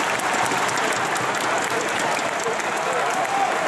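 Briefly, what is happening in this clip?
Large arena crowd applauding and cheering, with individual spectators shouting, after a point has been won in a table tennis match.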